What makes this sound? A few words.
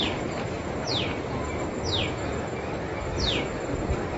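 bird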